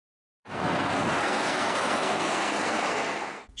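Road traffic noise: a steady hiss of cars passing close on a busy road. It cuts in abruptly about half a second in and fades near the end, where a voice starts speaking.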